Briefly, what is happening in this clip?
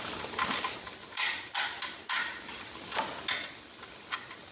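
A screwdriver driving sheet metal screws through a car stereo's metal mounting cage into a plastic dash bezel.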